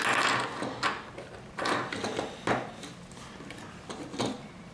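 Lego plastic pieces and minifigures being handled and pressed onto a model: a string of short clicks and knocks about a second apart, with a longer scraping sound near the start.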